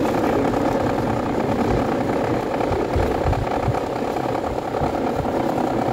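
A motor running steadily: a continuous mechanical drone that holds level throughout.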